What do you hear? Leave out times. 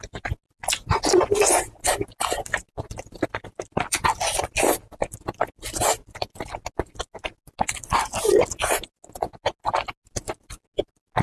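Close-miked eating sounds of a person biting and chewing a chili-sauced braised pig's trotter, with irregular bursts of mouth clicks and chewing noise.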